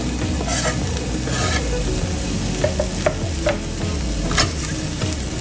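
Sliced onions sizzling as they go into a hot frying pan with melted butter. Two short scrapes near the start as the onions are pushed off a wooden cutting board, then several light clicks against the pan in the second half.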